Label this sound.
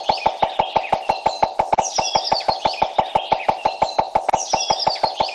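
soundtrack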